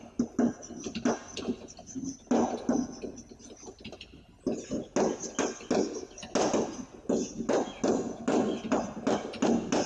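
Chalk writing on a blackboard: a run of quick taps and scratches as two words are written. There is a short pause of about a second between the words, and the writing stops about a second before the end.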